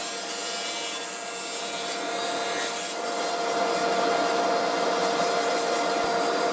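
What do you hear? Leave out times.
Table saw running with a steady whine, cutting slots across the mitred corners of a wooden box pushed through on a crosscut sled.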